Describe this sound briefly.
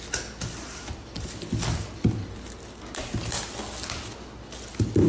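Plastic cling wrap being handled and pressed over a stainless steel bowl, with crinkling rustles and scattered knocks.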